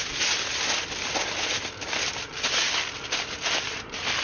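Aluminium foil crinkling and rustling unevenly as gloved hands fold it and press it down into a wrap.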